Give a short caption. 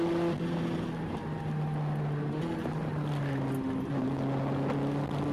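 Toyota Corolla GT-S AE86 engine pulling away hard after a few knocks, revving up through the gears, its pitch climbing and dropping back at each shift.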